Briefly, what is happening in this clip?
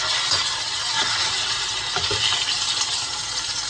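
Beef steak searing in olive oil in a stainless steel frying pan.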